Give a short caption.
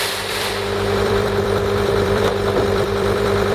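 John Deere compact track loader's diesel engine idling steadily.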